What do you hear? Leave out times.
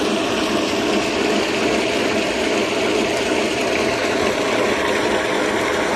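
G scale model steam locomotive running with its train over garden railway track, a steady mechanical running sound, mixed with the even splash of water from the garden pond.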